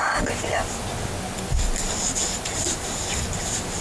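A woman's brief whisper right at the start, then a soft low thump and faint tapping and rustling of hands handling small things close to the microphone.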